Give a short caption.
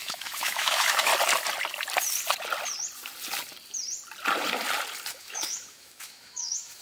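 Shallow stream water splashing and sloshing in irregular surges as someone wades and works in it.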